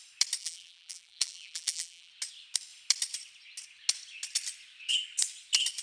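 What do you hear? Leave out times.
Outdoor animal ambience.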